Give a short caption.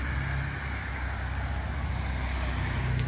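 A car driving past on the street.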